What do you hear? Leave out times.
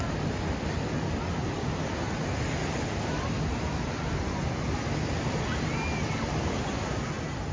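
Ocean surf washing onto a sandy beach.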